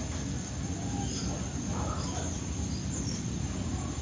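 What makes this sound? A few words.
insects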